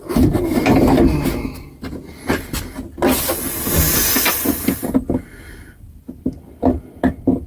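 Plastic RV air-conditioner ceiling shroud being fitted back into place by hand: rubbing and scraping against the ceiling, with scattered knocks and clicks. The longest scrape comes about three seconds in and lasts nearly two seconds.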